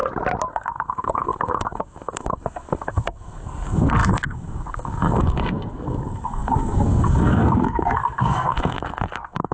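Underwater sound heard through a GoPro's waterproof housing while free diving in fast river water: a muffled, surging rumble of moving water and bubbles, with many scattered sharp clicks and knocks.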